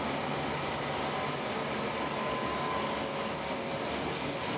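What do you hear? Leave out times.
Graffenstaden 1720 1L vertical turning lathe running under power.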